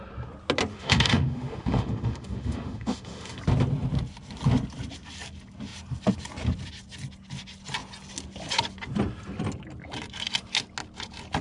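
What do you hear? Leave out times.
Knocks, clicks and scrapes of gear being handled in a small fishing boat, including bait being cut on a plastic cutting board, over a steady low hum.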